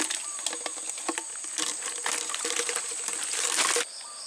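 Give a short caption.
Plastic-mesh fish trap being handled at the water's edge: rattling, clicks and water pattering off the trap.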